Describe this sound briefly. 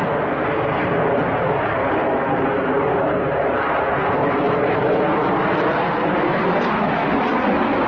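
Twin-engine Sukhoi Flanker-type jet fighter flying a display, its engines giving a steady loud jet noise with slowly sweeping tones as it passes.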